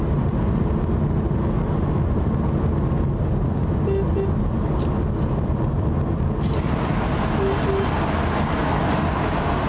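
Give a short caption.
Steady road noise of a car at speed, heard inside the cabin: a low engine and tyre rumble.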